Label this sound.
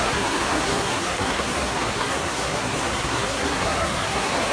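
river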